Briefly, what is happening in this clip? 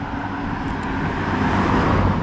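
Cars passing by on a road.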